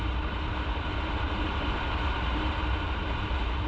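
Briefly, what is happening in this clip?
Motorcycle riding at a steady speed, its engine hum over a heavy rumble of wind and road noise.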